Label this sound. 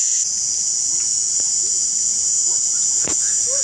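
insects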